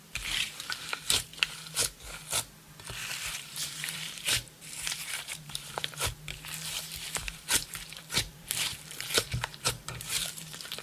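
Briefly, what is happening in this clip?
Clear slime thick with glitter being kneaded, stretched and pressed by hand in a glass dish, giving irregular sticky pops and crackles.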